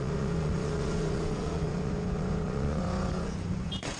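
Motorcycle engine running steadily at speed while lane splitting between freeway cars. About four seconds in, the engine sound breaks off into several sharp knocks as the bike strikes the side of a car and goes down.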